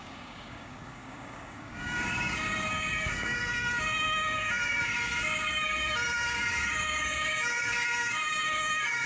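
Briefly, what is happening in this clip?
Ambulance two-tone sirens (German Martinshorn) sounding as the vehicles drive past, stepping back and forth between two pitches.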